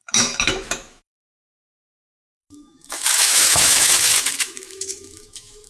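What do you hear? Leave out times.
Plastic bag rustling and crinkling as diced boiled potato is shaken in it with cornstarch to coat the cubes. It starts with a few short bursts.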